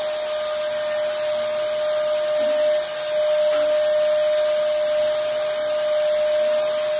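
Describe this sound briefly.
Stainless-steel wet-and-dry canister vacuum cleaner running steadily, a constant whine over the rush of air, as its wand is worked over a prayer carpet.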